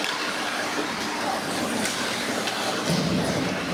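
Ice hockey play in an indoor rink: skate blades scraping the ice with a few sharp clacks of sticks and puck, over spectators' chatter.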